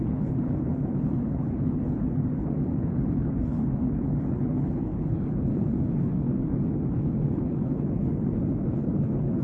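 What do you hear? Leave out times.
Steady cabin noise of a jet airliner in cruise, heard inside the cabin: an unbroken low rumble of engines and rushing air.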